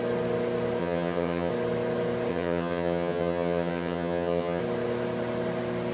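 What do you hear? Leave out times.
Steady electrical-mechanical hum of the running flow visualization table, several fixed tones held without change.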